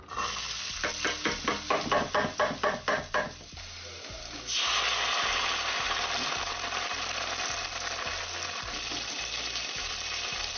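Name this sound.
frying food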